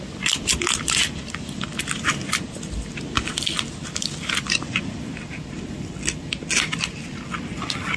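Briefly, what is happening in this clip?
Scissors snipping through clear packing tape and paper while trimming a paper squishy, a series of irregular sharp snips.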